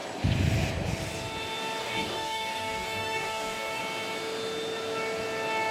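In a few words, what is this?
router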